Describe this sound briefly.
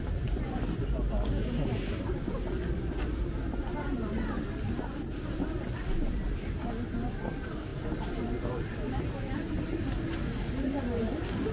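Busy pedestrian shopping street: many passers-by talking indistinctly at once, with a few short knocks.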